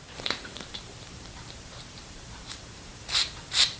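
Perfume atomizer on a Lalique L'Amour eau de parfum bottle spraying twice near the end, two short hisses about half a second apart, giving a thick spray.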